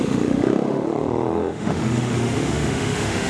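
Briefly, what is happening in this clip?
Several motorcycles riding past one after another, their engines rising and falling in pitch again and again as the riders pull away and accelerate.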